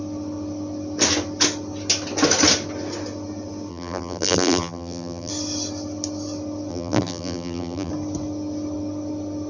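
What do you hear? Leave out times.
A plastic blender jug being handled.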